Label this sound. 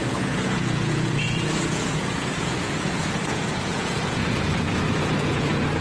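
motorcycle engine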